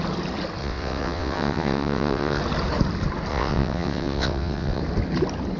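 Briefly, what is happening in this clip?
Wind buffeting the microphone over sea water washing against breakwater rocks, with a few faint clicks.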